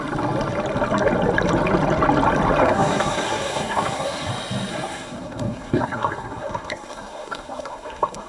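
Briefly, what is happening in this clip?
Scuba diver breathing through a regulator underwater.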